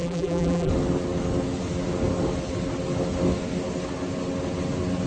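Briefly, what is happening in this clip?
Outboard motor with a water-jet drive running steadily at planing speed: a constant drone with even tones and a low rumble underneath.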